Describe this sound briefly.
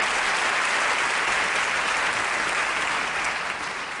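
Concert audience applauding steadily.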